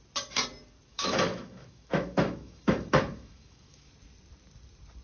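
Metal spatula scraping and clacking on a stainless steel flat-top griddle as it spreads melted butter: a few sharp clacks, a longer scrape about a second in, then more clacks before it dies away after about three and a half seconds.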